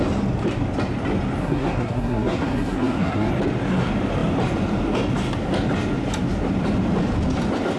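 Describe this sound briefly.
Heritage railway passenger train running as it pulls away from the station, heard from an open carriage window: a steady rumble of the coaches with the wheels clicking over rail joints and points.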